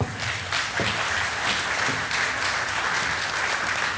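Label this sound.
crowd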